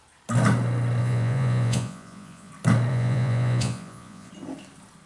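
Kitchen-sink garbage disposal switched on twice, each time running with a steady hum for a second or so before stopping. It sounds much better: running freely now that the jam of small rocks has been cleared.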